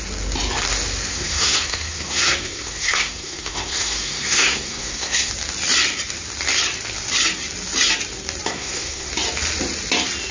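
Metal spatula stirring and tossing rice in a large wok, scraping the pan in regular strokes about every two-thirds of a second, over a steady sizzle of frying oil.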